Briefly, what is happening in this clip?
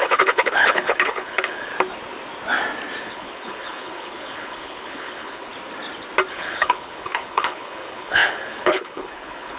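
Wooden spoon scraping and knocking against a frying pan as scrambled eggs with green onion are served out onto a wooden plate.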